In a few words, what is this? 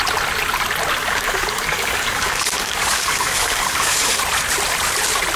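stream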